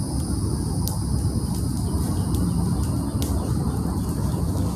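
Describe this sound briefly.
Insects singing in the woods: a steady, even high-pitched chorus. It is broken by a few sharp snaps.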